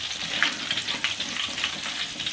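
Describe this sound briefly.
Battered shrimp sizzling in hot frying oil as they are lifted out with a metal spatula into a wire strainer, with a few sharp clinks and scrapes of the metal utensils against the pan.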